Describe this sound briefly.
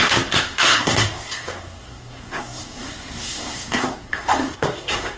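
A backpack being packed.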